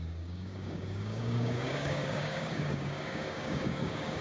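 Toyota Land Cruiser LJ's diesel engine working hard under load as the 4x4 climbs a steep muddy rut; the revs rise about a second in and then hold high, with a rising rush of tyre and mud noise.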